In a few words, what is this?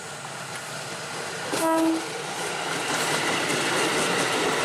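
train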